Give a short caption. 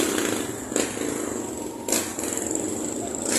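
Busy street traffic with motorcycle and vehicle engines running and passing close by.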